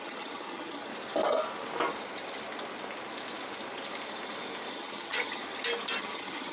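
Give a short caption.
Potato fries frying in hot canola oil in a pot: a steady sizzle, broken by about six short sharp clicks and knocks.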